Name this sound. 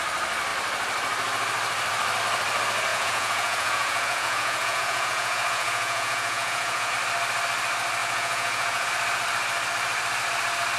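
motorcycle engine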